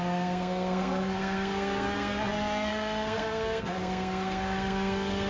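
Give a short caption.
Spec Racer Ford Gen 3's Ford 1.6-litre four-cylinder engine, heard onboard at full throttle, its pitch climbing slowly.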